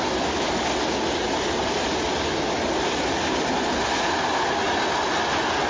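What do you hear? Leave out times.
Frecciabianca electric passenger train passing over a railway viaduct.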